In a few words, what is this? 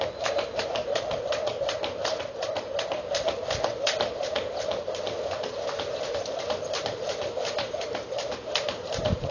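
skipping rope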